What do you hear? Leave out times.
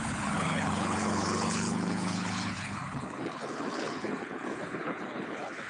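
Classic rally cars accelerating hard away on a tarmac stage, one car after another, with the engine note rising through the gears on each run. The sound breaks off abruptly a few times as the next car begins.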